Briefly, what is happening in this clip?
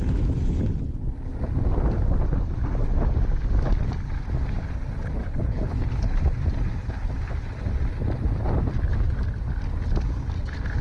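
Wind buffeting the camera microphone while a Haibike DH 9.0 electric mountain bike rides a dry dirt singletrack, with tyre noise on the dirt and frequent small clicks and rattles from the bike.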